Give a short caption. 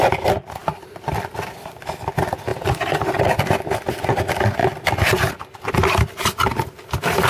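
Cardboard trading-card box being handled and turned over in the hands: irregular crinkling, scraping and tapping.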